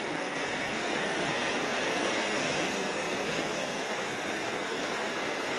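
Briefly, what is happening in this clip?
Ocean surf breaking and washing in a continuous rushing noise.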